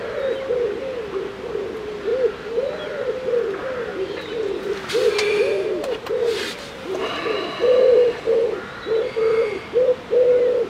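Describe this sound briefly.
Pigeons cooing without a break, a low wavering coo repeated over and over, with occasional brief chirps from other birds.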